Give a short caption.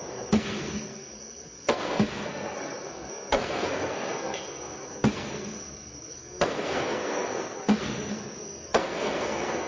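Dominator Samurai Warrior 500-gram, 15-shot firework cake firing.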